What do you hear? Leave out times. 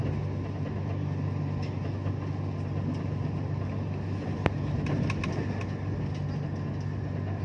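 Steady low rumble of a moving passenger train heard from inside the carriage.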